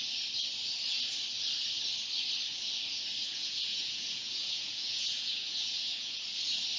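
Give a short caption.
A large flock of birds calling together in trees: a dense, steady chorus of many overlapping high chirps and chatters.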